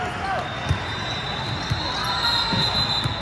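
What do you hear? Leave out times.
A basketball being dribbled and bounced on a hardwood court during play, a run of sharp knocks echoing in a large hall. Short high squeaks of sneakers on the floor come now and then, over the chatter of spectators.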